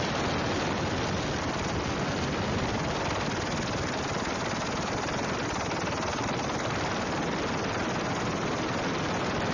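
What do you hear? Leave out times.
Steady rushing noise with a thin high-pitched whine above it, unchanging throughout.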